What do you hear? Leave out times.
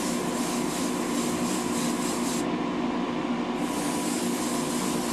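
Airbrush spraying paint with a steady hiss over the hum of a spray booth's extraction fan.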